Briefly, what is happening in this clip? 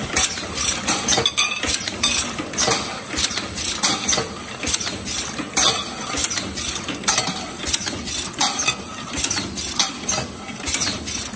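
Automatic can seaming machine running: a steady mechanical hum under rapid, irregular clicks and clinks as cans are carried along the conveyor and through the seaming head.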